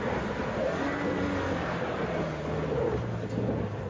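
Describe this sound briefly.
4x4 truck engine revving hard against the held brakes with the rear differential locked, tyres scrabbling on leaf-covered dirt as the back end is kicked around in a tight turn.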